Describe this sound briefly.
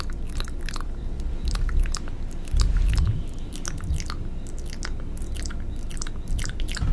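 Wet mouth sounds very close to the microphone: a dense, continuous crackle of spit clicks, lip smacks and finger-licking, as in ASMR spit painting.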